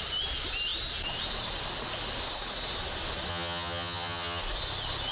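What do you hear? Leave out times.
Tropical riverside ambience: a steady high insect drone over an even hiss from the shallow flowing river.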